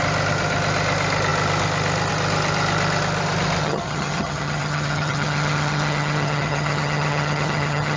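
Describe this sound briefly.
Ram 5500's 6.7-litre inline-six turbo diesel idling steadily, with a light diesel clatter. Its emissions equipment has been deleted and a muffler fitted in its place.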